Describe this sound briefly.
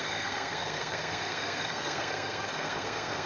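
Small electric bowl chopper's motor running steadily under load, its blades blending chillies, garlic and stock into a smooth liquid purée.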